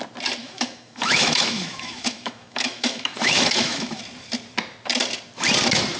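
Honda EU2000i inverter generator being pull-started on its recoil starter: three hard pulls of the cord, each a short burst of the engine turning over, with clicks between pulls. With the choke on, the engine does not catch; its carburettor is filled with fuel and flooding over.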